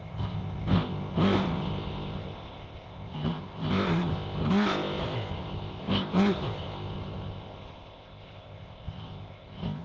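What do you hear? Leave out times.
VW Beetle's air-cooled flat-four engine with a motorsport exhaust idling and being blipped.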